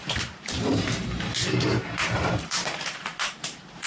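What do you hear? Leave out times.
Wooden boards being handled and set down on a folding table: a string of sharp knocks and clatters.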